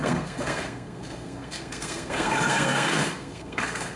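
Household handling sounds as a step ladder is mounted beside a curtain: a few short knocks and scrapes, and a longer sliding scrape lasting about a second midway.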